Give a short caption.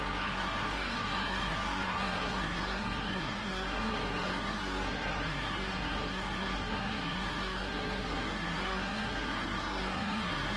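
Kubota compact tractor's diesel engine running steadily at an even speed, close up from the driver's seat, as the tractor drives slowly.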